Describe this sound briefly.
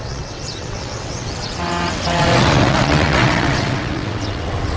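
Road traffic.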